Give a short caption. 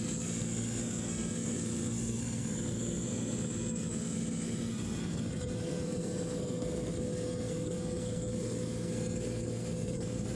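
Cessna 172's piston engine and propeller heard from inside the cabin in flight.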